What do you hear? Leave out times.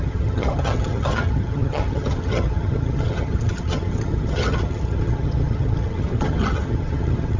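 A gloved hand scraping and scooping thick grease and crud out of the inside of a 1923 McCormick-Deering Type M engine's cast-iron block, with scattered short scrapes and clicks as the sludge is dropped into a tin can. A steady low hum runs underneath.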